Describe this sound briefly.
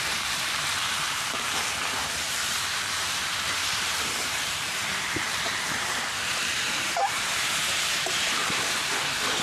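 Raw duck meat sizzling steadily as it fries in hot oil and spice paste in a metal karai, with a few faint scrapes of a metal spatula as it is stirred.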